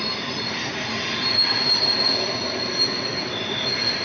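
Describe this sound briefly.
Wagons of a long freight train rolling past on the curving spiral track, their wheel flanges squealing: high drawn-out squeals that rise and fade over a steady rolling noise.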